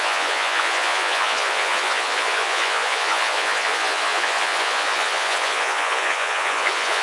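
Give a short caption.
River water running steadily: an even, unbroken rush of flowing water.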